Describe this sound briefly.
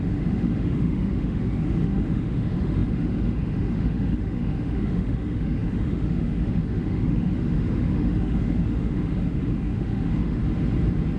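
Steady cabin noise inside a Boeing 737-300 descending toward landing: its CFM56-3 turbofan engines and the airflow past the fuselage make an even, low rumble.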